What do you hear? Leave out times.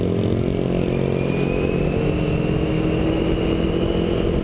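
Motorcycle engine running under way, heard from the ridden bike itself, its pitch stepping and sliding with throttle and gear changes over a steady rush of wind and road noise.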